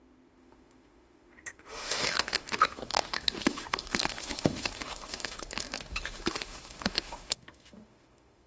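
Close-miked crunching and crackling of crisp food, starting about one and a half seconds in as a dense run of crackles that goes on for about six seconds and then stops.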